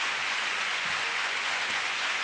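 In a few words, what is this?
audience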